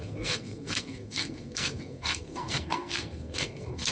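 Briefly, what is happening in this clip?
Wooden pepper mill grinding black pepper.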